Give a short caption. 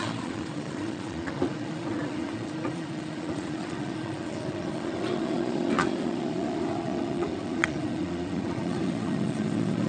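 Steady low background rumble, like distant traffic, with a few light clicks of metal compressor parts being handled.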